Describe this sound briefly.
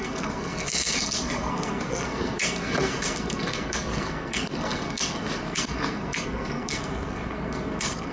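Close-miked chewing and biting of putok, a Filipino bread roll with a hard sugar crust, with scattered sharp crunches and mouth clicks.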